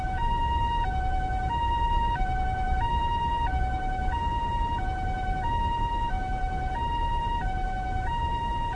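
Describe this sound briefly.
Japanese two-tone ambulance siren sounding its hi-lo "pee-poh" call.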